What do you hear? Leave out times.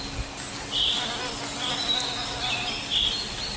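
Outdoor wildlife chirping.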